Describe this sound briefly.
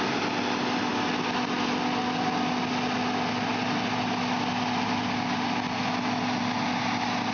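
John Deere self-propelled forage harvester running at working speed, picking up and chopping a swath of wilted grass for haylage, with a steady mechanical hum under a dense wash of noise.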